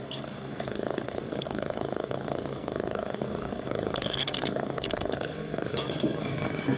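White kitten purring close to the microphone: a rapid, even rumble that grows about a second in and swells and eases with each breath.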